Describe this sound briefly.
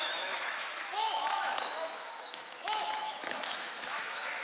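Live indoor basketball in a gym: a basketball dribbling on the hardwood court, sneakers squeaking, and players and spectators calling out.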